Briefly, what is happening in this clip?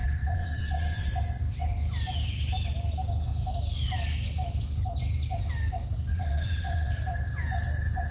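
Birds calling in the open.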